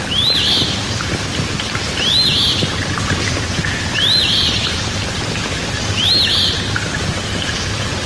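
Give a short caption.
Field-recorded soundscape.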